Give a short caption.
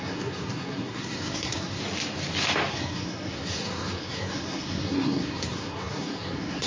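Cowpea leaves being picked over by hand for cooking: irregular crisp snaps and rustles as leaves are plucked from their stems, over a faint steady background hum.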